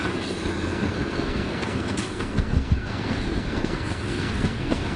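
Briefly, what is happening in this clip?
Freight cars of a coal train rolling past at speed.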